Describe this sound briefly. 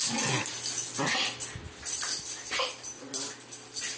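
Small dogs wrestling in play, with short vocal sounds from the dogs and bursts of high jingling, most likely their collar tags. It comes in three lively bouts with quieter spells between them.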